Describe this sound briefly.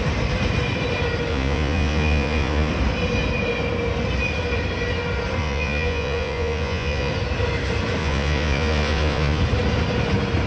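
Freight train of autorack cars rolling past over a grade crossing, steel wheels on the rails with a wavering high wheel squeal.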